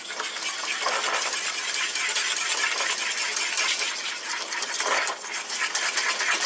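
Metal utensil stirring and scraping around the bottom of a stainless steel saucepan of hot milk, melting in chopped white chocolate: a steady run of quick scrapes and clicks.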